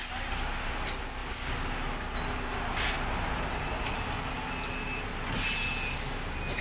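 Volvo B8R bus's diesel engine idling steadily, with two short air hisses from the bus's pneumatic system, about two and a half and five and a half seconds in.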